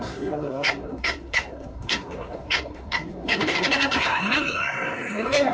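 Caged helmeted guineafowl giving repeated short, sharp calls. A rooster crows once, a call about two seconds long, starting about three and a half seconds in.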